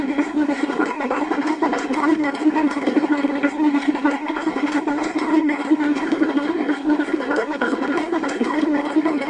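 RC tank's IBU2 Ultimate sound board playing a simulated tank engine idling steadily through the model's small speaker.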